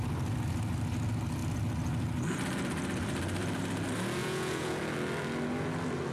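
Two drag-racing cars' engines running hard at the start line. The sound turns harsher about two and a half seconds in, then climbs in pitch as the cars launch and accelerate down the strip.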